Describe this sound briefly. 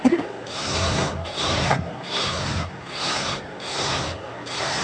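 A turning tool cutting into a red oak blank spinning on a wood lathe, a rasping scrape over the lathe motor's steady hum.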